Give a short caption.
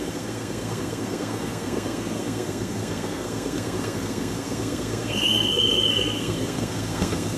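SNCF X 2800 diesel railcar approaching slowly, its engine running with a steady low drone that grows a little louder as it nears.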